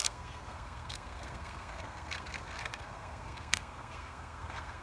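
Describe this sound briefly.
Paintbrush stippling paint onto a stencil.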